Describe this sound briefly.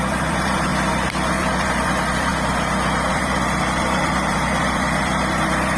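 An off-road vehicle's engine runs steadily while it pulls a buried crawler-tractor track out of the forest floor on a line, with a few sharp clicks along the way.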